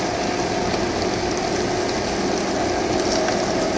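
A stir-fry of meat, seafood and vegetables simmering in its thickened sauce in a wok on an induction cooker, with a steady, gentle sizzle and a faint steady hum.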